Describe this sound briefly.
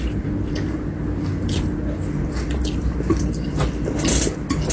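Close-up mouth sounds of spaghetti being slurped and chewed: short wet smacks and slurps scattered throughout, with occasional light clicks of chopsticks against a ceramic bowl, over a steady low hum.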